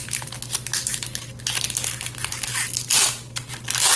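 Foil Pokémon booster pack wrapper crinkling in the hands as it is torn open and the cards are pulled out. There are two louder bursts of crinkling and ripping, about three and four seconds in.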